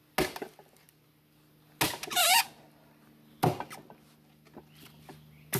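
Sledgehammer striking a steel splitting wedge driven into a round of sycamore: four sharp blows about a second and a half apart. The wedge is hung up in the stringy, interlocked sycamore grain, which will not let the round split.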